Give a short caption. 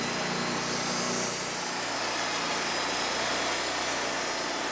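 Wood-Mizer LT40 portable band sawmill running, its band blade cutting along an oak log with the engine under steady load.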